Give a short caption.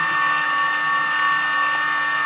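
Underwater recording of a steady mechanical hum made up of several fixed tones over a hiss.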